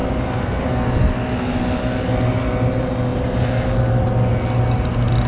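A steady engine hum, running evenly at one pitch, with a few faint ticks over it.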